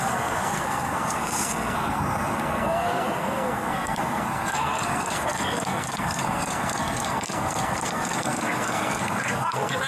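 Open-air ambience at a rugby match: a steady rushing background noise with faint, distant shouts from players and onlookers, and a few faint clicks in the middle.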